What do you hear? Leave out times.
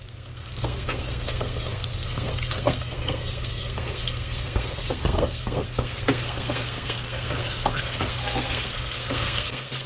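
Chicken pieces, and later shredded carrots, sizzling in hot oil in an aluminium pot, stirred with a silicone spatula that scrapes and knocks against the pot in a few short clusters, with a steady low hum underneath.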